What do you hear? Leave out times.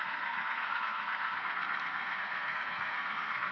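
HO scale model train rolling along the track, heard from a car in the train: a steady running noise of small wheels on rail with a few faint clicks.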